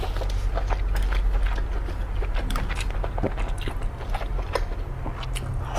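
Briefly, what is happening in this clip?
Close-miked eating.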